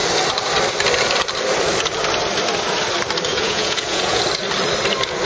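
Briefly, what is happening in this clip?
LEGO Great Ball Contraption modules running together: motors and gears whirring while small plastic balls click and clatter through the lifts and tracks, a steady busy mechanical clatter.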